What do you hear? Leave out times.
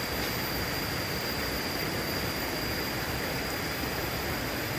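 Steady outdoor forest ambience: an even hiss with a constant high-pitched insect tone running through it.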